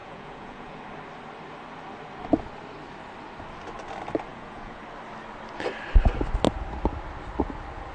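Steady background noise with a few short knocks and clicks, then from about six seconds in a low rumble under a cluster of sharp clicks and knocks.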